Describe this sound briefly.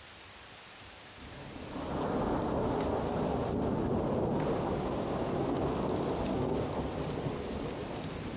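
Thunder.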